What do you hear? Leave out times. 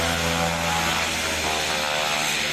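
De Havilland Canada DHC-6 Twin Otter's twin PT6A turboprops running as the aircraft taxis and turns, a loud propeller drone with a thin high turbine whine that rises and falls slightly.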